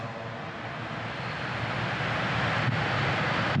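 A loud, even rushing roar with no clear pitch, building slowly over a few seconds and breaking off shortly before the end, like an aircraft passing overhead.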